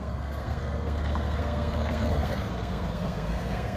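1986 MCI 102-A3 coach's Detroit Diesel two-stroke engine running steadily with a deep low rumble as the bus drives past close by, getting slightly louder toward the end.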